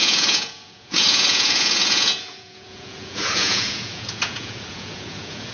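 Impact wrench hammering in bursts of about a second each, then a shorter, softer burst about three and a half seconds in, working the front hub bearing's bolts.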